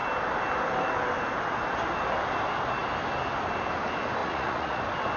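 Steady distant rumble of an approaching diesel freight train led by a BNSF GE ES44C4 locomotive, still some way off.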